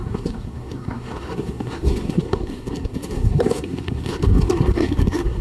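Scattered faint knocks, clicks and rubbing as a rubber heater hose is fished through the engine bay and worked into place at the heater core tube.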